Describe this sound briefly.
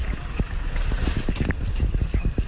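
Footsteps of several people hurrying over rough, gravelly ground: many irregular crunching steps over a steady low rumble of handling noise on the microphone.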